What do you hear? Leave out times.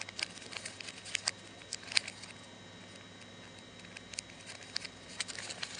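Origami paper crane being handled and unfolded: irregular paper crinkles and rustles, with several louder bursts of crinkling, over a faint steady hum.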